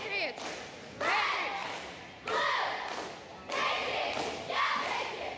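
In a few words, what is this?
cheerleaders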